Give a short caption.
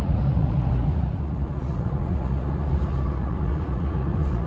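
Engine and road noise inside the cabin of a Toyota Tundra pickup moving at highway speed.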